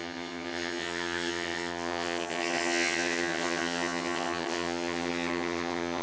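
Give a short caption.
A pack of Sportsman-division stock cars racing on a short oval, several V8 engine notes overlapping. They grow loud and fade again several times as the cars come past and head down the track.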